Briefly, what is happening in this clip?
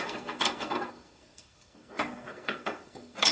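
Wrenches clinking and scraping on the brass flare nuts of a mini-split heat pump's refrigerant line connections as they are tightened: irregular metallic clicks and knocks with a few longer scraping noises.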